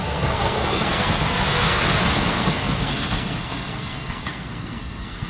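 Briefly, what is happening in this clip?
A PESA SA103 diesel railbus passing close by on the track.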